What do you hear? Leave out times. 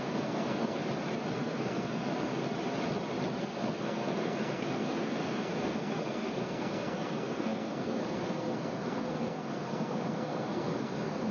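Nissan GT-R's twin-turbo V6 accelerating hard, heard from inside the cabin.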